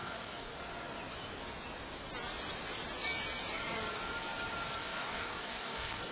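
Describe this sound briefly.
Birdsong ambience.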